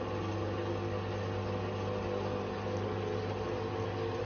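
LG 7 kg front-loading washing machine's drum turning under its motor for an interim spin on a slightly unbalanced load: a steady hum with several steady tones above it and the swish of laundry in the drum.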